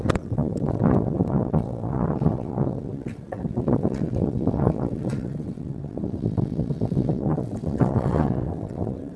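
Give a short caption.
Irregular shuffling and handling noise as people move about and settle after being told to be seated.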